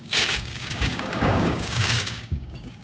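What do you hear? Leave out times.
Green painter's tape being pulled off the roll and brown masking paper crinkling and rustling as it is laid and pressed down, with scattered sharp knocks, over a steady low hum.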